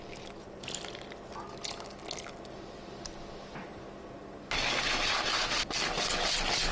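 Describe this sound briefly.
Kitchen mixing sounds: a whisk beating and stirring in a plastic mixing bowl in fast, regular spells, with scrapes and small knocks of utensils between.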